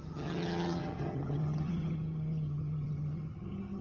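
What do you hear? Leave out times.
Sports car engines running at low speed as the cars pull away, with an engine note that is revved up and down a couple of times early on, over a steady low rumble.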